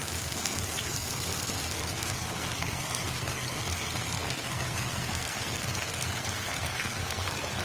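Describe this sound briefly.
Hot spring water pouring from standing pipe spouts into a pool: steady splashing with no let-up.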